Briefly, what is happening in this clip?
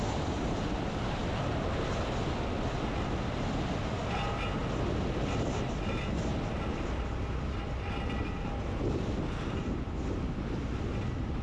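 Diesel engine of a MAN LE 280 B 4x4 truck running as it drives along a gravel road, with tyre noise from the gravel.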